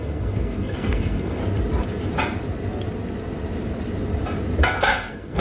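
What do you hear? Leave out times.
Food sizzling steadily in pans on a stovetop.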